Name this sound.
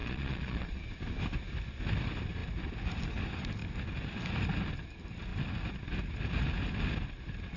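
wind and waves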